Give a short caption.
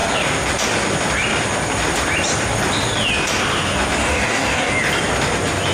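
Outdoor ambience.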